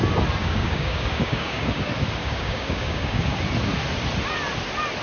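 North Sea surf breaking on the beach: a steady rush of waves, strongest at the start and easing a little toward the end, with wind on the microphone.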